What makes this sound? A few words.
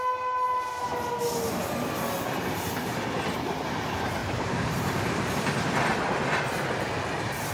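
train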